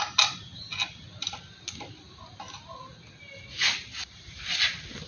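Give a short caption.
Small clicks, taps and light knocks of hands and hand tools on metal and rubber parts as the reservoir hose is refitted to a Nissin rear brake master cylinder and clamped with pliers.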